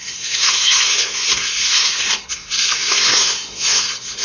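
Clear plastic bag rustling and crinkling as it is pulled off a bobblehead figure, with a few sharper crackles near the end.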